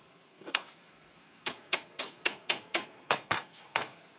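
A run of sharp knocks: a single knock about three-quarters of a second in, then nine quick ones at about four a second.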